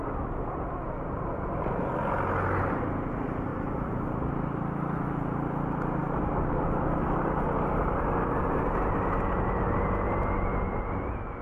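Honda ADV 150 scooter running at road speed, its single-cylinder engine under a steady rush of wind on the microphone. A faint whine climbs slowly in pitch through the second half as the sound grows a little louder.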